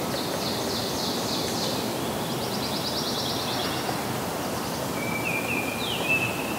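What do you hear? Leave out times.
Eastern wood-pewee singing: slow, clear, slurred whistles.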